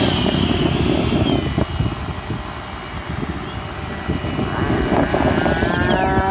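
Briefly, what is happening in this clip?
A radio-controlled Stinger-90 model jet on its takeoff run along the runway, a steady jet rush under a heavy low rumble.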